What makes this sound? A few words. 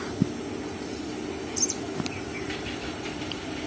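bird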